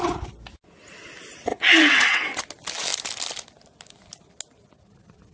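Crinkling and rustling with sharp clicks, loudest about two seconds in and dying away near four seconds.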